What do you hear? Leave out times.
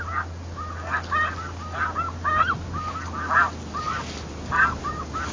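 A flock of snow geese calling in flight.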